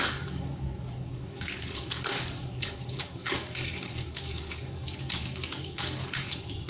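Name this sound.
duct tape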